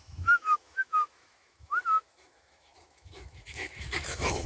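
Shepherd dog whining in several short high notes in the first half, then a longer stretch of hissy noise near the end.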